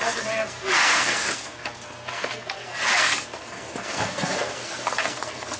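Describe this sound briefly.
Gravel clattering and rattling in a plastic bucket.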